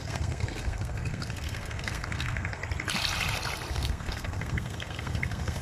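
Water pouring and dripping off a mesh ring-net fish trap as it is lifted out of shallow floodwater, with a louder splash about three seconds in. A steady low rumble runs underneath.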